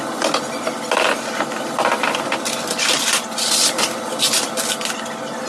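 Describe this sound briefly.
Food packages, jars and cans knocking and clattering as they are set down on pantry cabinet shelves, in sharp irregular clacks over a steady faint hum.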